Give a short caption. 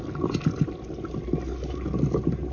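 Large pot of liquid boiling hard, a steady bubbling with a low rumble beneath.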